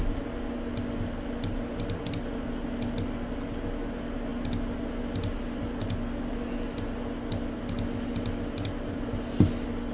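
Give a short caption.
Scattered, irregular computer mouse and keyboard clicks, faint.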